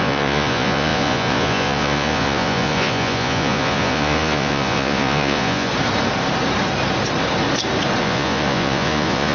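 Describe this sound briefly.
Steady jet-aircraft noise on an airport apron beside a parked Bombardier CRJ-700: an even rush with a constant whine, unchanging in level throughout.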